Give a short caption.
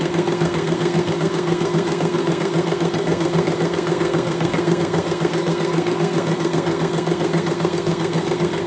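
CNY E900 computerized embroidery machine stitching out a design, its needle running at a fast, even rate. The sound is steady throughout, with no pauses.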